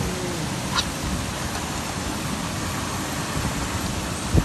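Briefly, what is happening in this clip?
Steady rushing of a waterfall and stream, with a couple of faint knocks.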